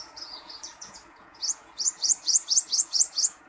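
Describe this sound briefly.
Prothonotary warbler singing: a few softer twittering notes.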